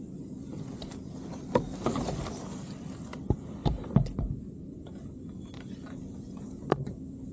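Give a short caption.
Irregular knocks, thumps and scrapes of a paddle and reed stems against the plastic hull of a Tucktec folding kayak as it sits in the reeds. Under them run a steady low hum and a high insect buzz.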